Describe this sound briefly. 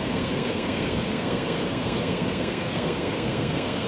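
Waterfall cascading over rocks into a pool: a steady rush of falling water.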